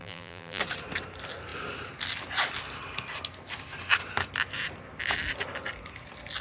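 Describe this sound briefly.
Fingernails picking and scratching at the shrink-wrap on a plastic DVD case, with faint crinkling of the film and scattered small clicks.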